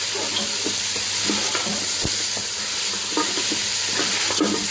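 Chunks of boiled beef frying in hot oil with a steady sizzle, stirred in a nonstick pot, with short scrapes and knocks of the spoon against the pot now and then.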